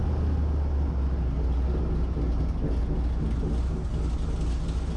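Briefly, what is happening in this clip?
Airboat engine and propeller running loudly and steadily.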